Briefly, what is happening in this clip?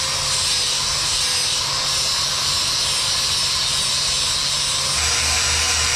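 Small angle grinder with a sanding disc running steadily, sanding scuffed paint off an excavator's rear counterweight.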